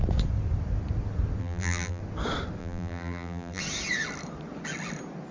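Wind rumbling on the microphone and fading away, with a sharp click near the start and a few short, high bird calls spaced about a second apart, one of them sliding down in pitch.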